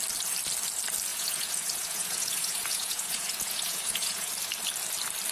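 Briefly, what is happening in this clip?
Boiled bitter gourd (karela) slices frying in hot oil in a kadai: a steady sizzle with many fine crackles.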